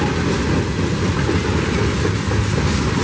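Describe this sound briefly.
Freight train of tank cars, covered hoppers and boxcars rolling past at a steady speed: continuous wheel-on-rail rumble with the clickety-clack of wheels passing over rail joints.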